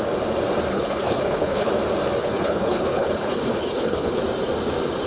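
Steady rushing drone of jet aircraft in flight, engine and air noise with no distinct tones. A brighter hiss joins about three and a half seconds in.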